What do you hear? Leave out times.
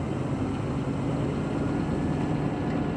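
Scania P420LB sludge vacuum truck running at a standstill, its engine and hydraulics working as the rear tank door is raised.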